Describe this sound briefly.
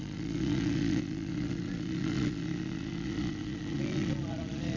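A four-wheeler (ATV) engine running while pulling a rider on a car hood by a rope.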